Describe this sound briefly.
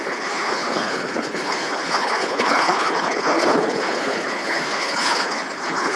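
Boxcars of a freight train rolling past close by: a steady noise of steel wheels on rail, with scattered clicks as the wheels cross rail joints.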